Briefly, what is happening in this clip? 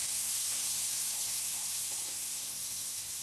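Water droplets sizzling and hissing as they boil off a hot dosa tawa, the sign that the griddle is hot enough for the batter.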